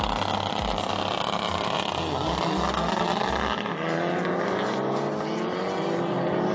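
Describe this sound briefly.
Race car engines revving hard and accelerating away, the engine note climbing in pitch several times as the cars go up through the gears.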